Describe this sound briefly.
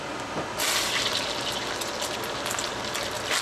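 A cleaver chopping on a wooden cutting board: a few scattered knocks.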